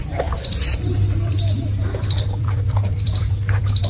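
A person chewing a mouthful of raw sugarcane, with irregular crunchy clicks as the fibrous stalk is bitten and ground.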